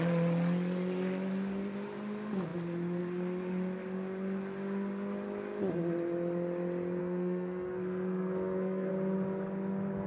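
GT4 race car engine accelerating through the gears. The pitch climbs steadily and drops sharply at two upshifts, about two and a half and five and a half seconds in, and the sound grows duller later on. Right at the end a second car comes in louder.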